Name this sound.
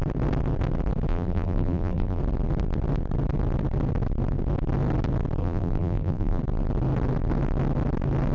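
motorcycle engine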